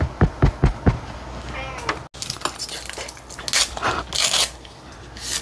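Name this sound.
eating sounds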